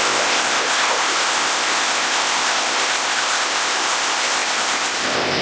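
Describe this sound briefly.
Steady, loud rush of river water tumbling over rocks at a waterfall and cascade.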